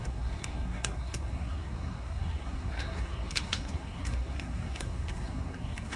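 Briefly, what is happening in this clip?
Two cats eating from a dish: scattered small clicks of chewing and licking over a low, steady outdoor rumble, with a few faint bird chirps in the background.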